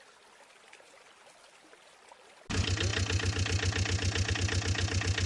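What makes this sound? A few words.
truck engine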